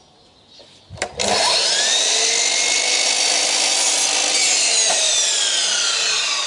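Mitre saw switched on with a click about a second in, its pitch rising as the blade spins up, then cutting a 45-degree mitre through a length of picture-frame moulding. About three seconds later the pitch falls steadily as the released blade winds down.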